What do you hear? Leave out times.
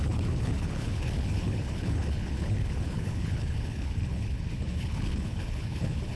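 Heavy, steady low rumble of a moving train with wind buffeting the microphone.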